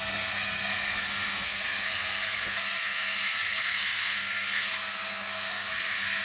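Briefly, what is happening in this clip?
Texmo 2 HP submersible motor running unloaded on a test, out of the borewell and without its pump stages fitted.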